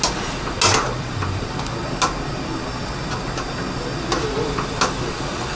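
Eating utensils clicking against a bowl or dish: a handful of short, sharp clicks at irregular intervals, the loudest a little under a second in.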